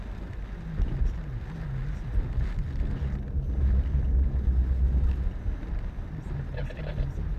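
Car driving in heavy rain and wind, heard from inside: tyres hissing on the wet road, with a louder low rumble from about three and a half to five and a half seconds in as the tyres cross the bridge's steel grate deck.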